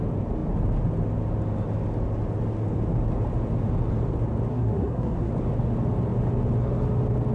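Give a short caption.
Vauxhall Corsa driving along at a steady cruise, its engine a constant low drone, mixed with tyre noise from the wet road.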